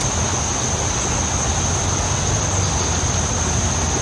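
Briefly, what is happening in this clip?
Steady insect chorus.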